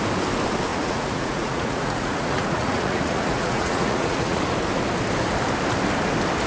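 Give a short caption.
Fast river water rushing over rocks and boulders through a riffle: a loud, steady, even rush.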